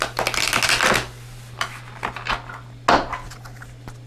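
A deck of tarot cards being shuffled by hand. A quick run of card flicks comes about a second in, then scattered snaps, then one sharp knock just after three seconds, the loudest sound. A steady low hum runs underneath.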